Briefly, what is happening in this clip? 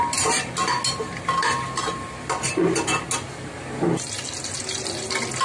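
Metal spoon clinking and scraping against an aluminium pressure cooker as spices and paste are stirred in hot ghee, each knock with a short metallic ring.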